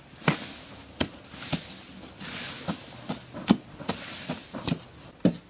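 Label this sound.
hand tool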